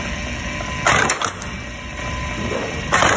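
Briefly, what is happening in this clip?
Deluxe Stitcher S2 stitching machine driving heavy-duty 5/8-inch staples through stacked sandpaper sheets.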